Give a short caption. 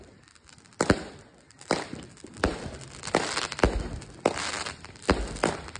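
Fireworks going off.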